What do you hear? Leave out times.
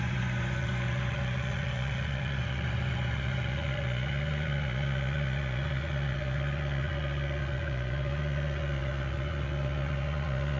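Off-road 4x4 engine idling steadily, a deep, even drone that holds without revving.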